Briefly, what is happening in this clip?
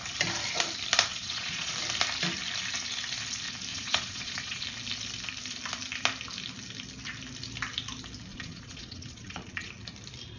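Seeds and curry leaves frying in hot oil in a steel pan: a steady sizzle broken by sharp pops and crackles.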